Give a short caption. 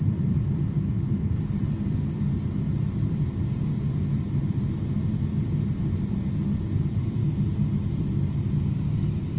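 Steady low rumble inside an airliner cabin of the jet engines at idle, with the plane standing or creeping on the taxiway before takeoff. It is even and unchanging throughout.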